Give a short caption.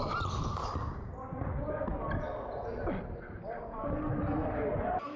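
Basketball bouncing on a hardwood gym floor, with players' indistinct voices echoing in a large hall.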